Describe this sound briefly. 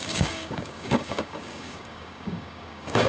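Hands handling shrink-wrapped DVD hard-box cases.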